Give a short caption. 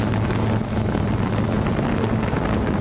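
Steady low motor drone with a constant hum and wavering overtones, like an engine running, mixed with wind on the microphone.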